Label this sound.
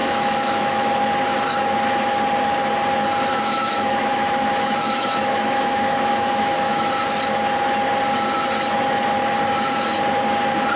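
lathe filing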